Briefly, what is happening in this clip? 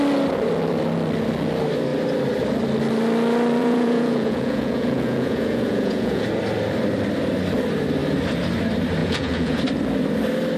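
Supercharged LS3 6.2-litre V8 of a sandrail under way on sand, heard on board.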